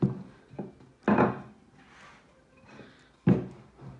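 Wooden rolling pin rolling out sweet pastry on a worktop, with a few sharp wooden knocks. The two loudest come about a second in and again about three and a half seconds in.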